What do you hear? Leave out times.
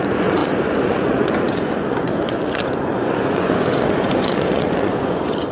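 Coal forge fire under forced air from a hand-crank blower.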